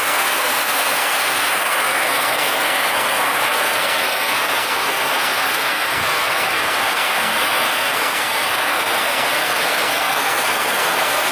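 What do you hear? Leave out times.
Heavy rain falling steadily in a dense, even hiss.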